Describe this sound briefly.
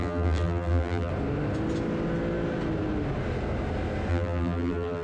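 A motor vehicle's engine running under a steady noise bed.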